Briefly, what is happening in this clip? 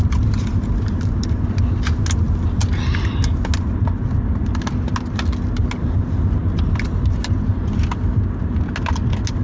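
Steady low road rumble inside a moving car's cabin, with many short, sharp clicks and crackles from a clear plastic cube package being handled and pried open.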